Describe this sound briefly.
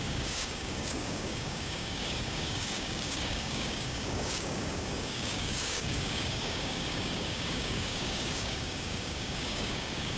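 Loud steady hiss of static from a Mini Sky Walker FPV plane's analog video link.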